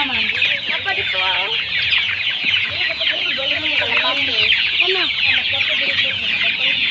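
A large flock of young chickens calling all at once: a dense, continuous chorus of high peeping over scattered lower, wavering clucks, as the birds crowd around feed being poured.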